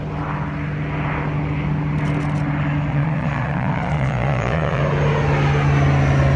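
General Atomics MQ-9 Reaper's turboprop engine and pusher propeller, flying low overhead: a steady propeller hum with a faint high turbine whine. It grows louder as the aircraft approaches, then cuts off suddenly near the end.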